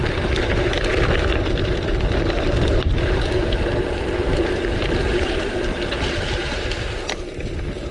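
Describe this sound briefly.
Steady rush of wind on the microphone over the rolling noise of a gravel bike's tyres on a dirt trail, with scattered small knocks and rattles from the bike.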